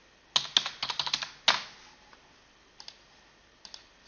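Computer keyboard typing: a quick run of about ten keystrokes from about half a second in, then a couple of single clicks near the end.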